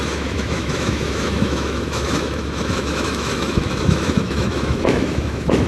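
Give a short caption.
Phantom Fireworks 'Oil Lamp' ground fountain burning.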